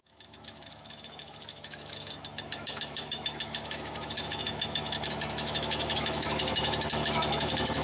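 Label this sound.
chipping hammer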